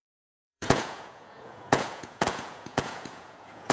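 Fireworks exploding: a run of loud, sharp bangs that begins about a second in and comes every half second to a second, each one trailing off as it dies away.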